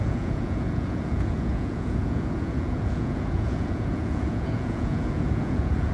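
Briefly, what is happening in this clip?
Running noise of a Montreal Metro Azur rubber-tyred train heard from inside the car: a steady low rumble as it rolls through a station without stopping.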